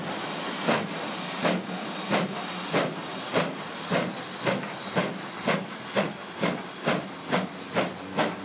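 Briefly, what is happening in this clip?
GWR 5101 class two-cylinder 2-6-2 tank engine no. 5199 starting away with a train.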